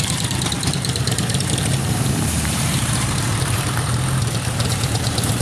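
Boxer-twin sidecar motorcycle running at low revs as it rolls slowly up, its engine a steady low hum. A fast, light ticking sounds over it during the first half.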